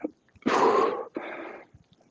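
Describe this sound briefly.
A man breathing hard and forcefully in time with dumbbell split squat reps.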